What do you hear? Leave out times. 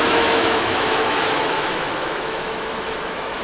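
Boeing 747-8F freighter's four GEnx turbofan engines passing low overhead on landing approach.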